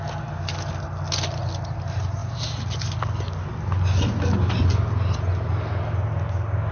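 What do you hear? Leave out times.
Footsteps and scuffs crunching on railway ballast stones as someone crawls under a stopped freight car, with irregular clicks and scrapes over a steady low hum.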